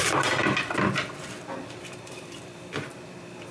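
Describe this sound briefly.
Kitchen knife chopping onion and broccoli on a wooden cutting board: a long series of sharp knocks, bunched closely in some stretches and spaced out in others.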